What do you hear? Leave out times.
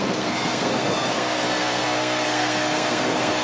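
Woodland Mills HM122 bandsaw mill running.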